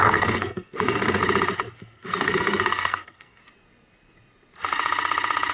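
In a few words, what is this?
airsoft gun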